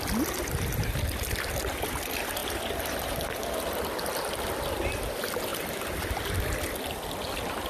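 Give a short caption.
Kern River rushing steadily over rocks and rapids. Now and then gusts of wind buffet the microphone.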